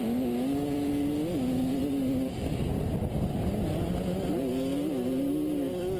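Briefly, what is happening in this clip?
Two-stroke motocross bikes revving hard at the starting gate, among them a 1989 Honda CR250R single-cylinder two-stroke.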